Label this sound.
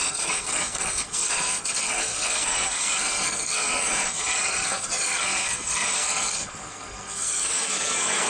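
hiss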